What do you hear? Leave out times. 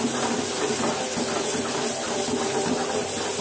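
Onion-tomato masala sizzling in a pan over a gas flame as it is stirred with a spoon: a steady hiss with many small crackles.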